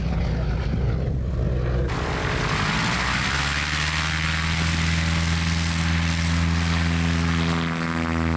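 Piper Super Cub's piston engine and propeller running, loud; the sound changes abruptly about one and a half seconds in, then settles into a steady drone.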